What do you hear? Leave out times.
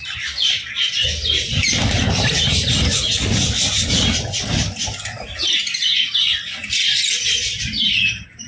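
A flock of lovebirds chattering.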